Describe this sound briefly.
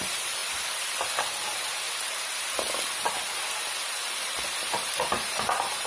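Oncom and pea eggplants stir-frying in a pan: a steady sizzle.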